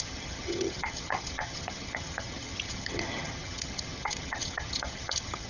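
Close-miked ASMR mouth sounds: soft, irregular wet clicks and smacks of the lips and tongue, about two a second, over a faint steady low background.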